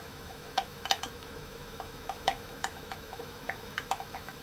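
A utensil clicking against a bowl while stirring sour cream and flour into a thick paste: irregular light clicks, about two or three a second, starting about half a second in.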